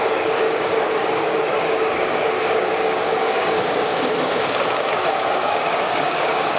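Several O27 model trains running at once on three-rail tubular track: the steady whirring rumble of metal wheels on the rails and the locomotives' geared motors, with fine rapid clicking throughout.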